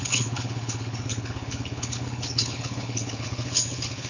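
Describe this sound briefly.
Motorcycle engine running steadily at low speed.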